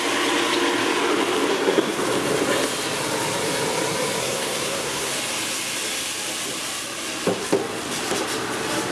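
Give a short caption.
Hot sauce poured into a hot aluminium saucepan on a gas range, sizzling as it fills.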